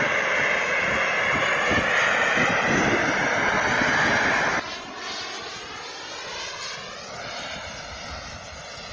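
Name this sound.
model jet turbine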